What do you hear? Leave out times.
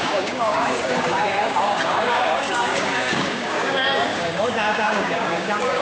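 Hubbub of many voices in a sports hall, with the light knocks of a table tennis ball striking paddles and table during a rally.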